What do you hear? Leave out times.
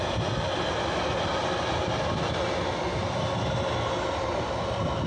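Container freight train's loaded flat wagons rolling past at speed: a steady rumble of wheels on rail with a faint high ringing whine and a few sharp clacks.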